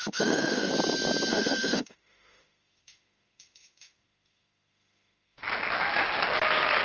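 Cordless drill running for about a second and a half with a steady whine as the bit cuts through a small metal part held in a vise, then a few small handling clicks. About five and a half seconds in, a loud, even rushing noise starts and carries on.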